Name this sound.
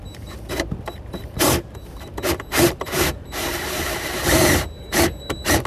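drill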